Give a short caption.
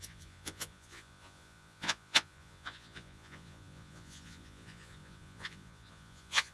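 Sharp clicks and small rattles of tiny plastic and metal parts being handled and pried loose inside an opened pico projector, as its small metal focus gear is worked free. The clicks come singly and in short clusters.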